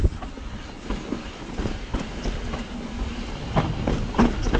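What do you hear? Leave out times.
Enduro mountain bike descending a rough trail: a continuous rattling clatter of the bike over rocks and roots, with frequent sharp knocks over a low rumble.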